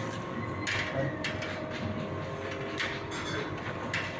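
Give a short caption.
Electrical wires rustling and scraping as they are handled and fed into flexible plastic conduit, in irregular short bursts.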